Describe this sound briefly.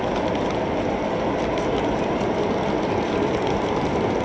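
Model train passenger cars rolling past on three-rail O gauge track.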